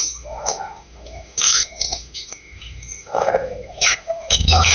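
Close chewing, biting and wet mouth sounds of someone eating braised pork ribs by hand, with a few short sharp clicks and smacks, the loudest about one and a half seconds in and again near the end.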